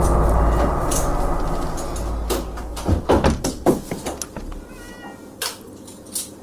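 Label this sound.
cat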